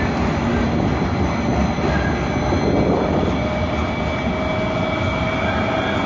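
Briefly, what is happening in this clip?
NJ Transit Hudson-Bergen Light Rail trains running on street track.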